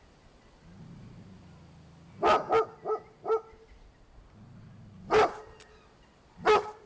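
A Groenendael Belgian shepherd growling low, then barking: four quick barks, then after a second growl two more single barks, agitated at the African wild dogs beyond the fence.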